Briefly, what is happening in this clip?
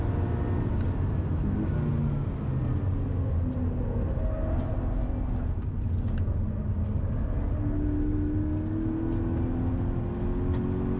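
Sports coupé's flat-four engine pulling hard under full throttle, heard inside the cabin.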